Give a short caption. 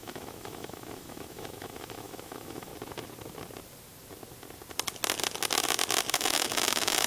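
Phantom Mask Fusion firework fountain burning: a steady rushing spray of sparks.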